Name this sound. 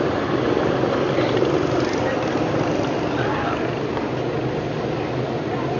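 go-kart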